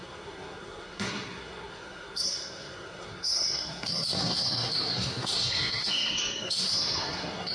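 Basketball game play in a gym: a basketball bouncing on the hardwood floor and sneakers squeaking on the court in many short high squeals. The action picks up from about two and a half seconds in.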